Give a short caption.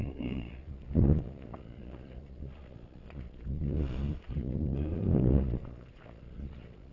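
Wind buffeting a body-worn microphone in irregular low rumbling gusts, with footsteps on a gravel road underneath.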